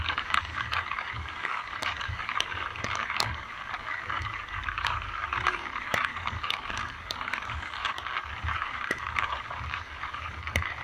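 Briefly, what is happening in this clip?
Steady rain hissing, with many sharp drop ticks close to the microphone and a low rumble underneath.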